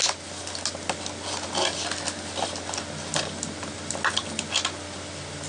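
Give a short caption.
Doll-box packaging being handled: cardboard and plastic crinkling with a quick, irregular run of sharp clicks and ticks as the doll is worked loose from the ties holding it to the box.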